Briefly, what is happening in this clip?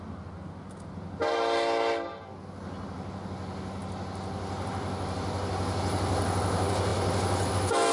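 Union Pacific diesel freight train approaching and passing: the locomotives' engine drone grows louder.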